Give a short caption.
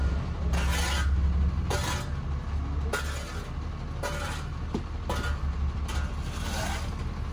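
A large truck's engine idling steadily with a low rumble, under repeated short scrapes and clatters of a shovel and brooms working over concrete pavement.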